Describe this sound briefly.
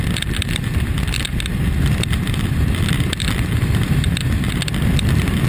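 Kawasaki ZX-6R sport bike on the move: a steady low rumble of wind buffeting the microphone mixed with the inline-four engine and road noise.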